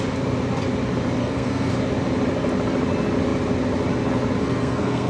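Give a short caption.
Large diesel engine of a fire engine running steadily: a constant, unchanging drone with a few faint clicks over it.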